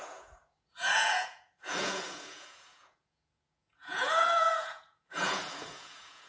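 A woman blowing hard in long puffs that fade out, with loud gasping in-breaths between them, one of them voiced about three and a half seconds in. She is acting out the big bad wolf huffing and puffing at the house.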